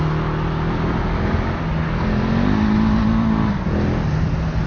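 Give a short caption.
Single-cylinder four-stroke dirt bike engine running under way, its pitch stepping up and down with the throttle over a steady rush of noise.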